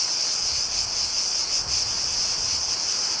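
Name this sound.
insects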